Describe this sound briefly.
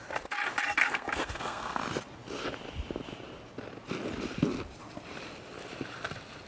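Black plastic sheeting rustling and crinkling, with footsteps in snow, as a bucket of food scraps is emptied onto a compost heap; irregular, with a few sharp clicks.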